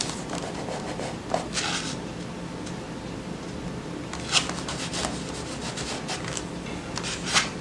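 A Gelatos water-soluble crayon stick rubbed over the paper of a coloring book page: scratchy rubbing strokes, with a few sharper scrapes or taps scattered through.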